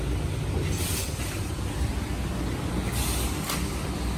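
Steady low rumble of road traffic, with two short hisses and a sharp click about three and a half seconds in.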